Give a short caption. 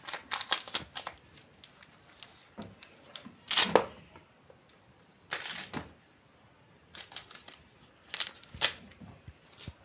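Kittens scuffling and pouncing on a string toy on a concrete floor: soft, irregular scratchy rustles and scrapes from claws, paws and the toy, coming in clusters with quiet gaps between.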